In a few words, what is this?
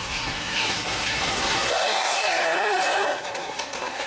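steam train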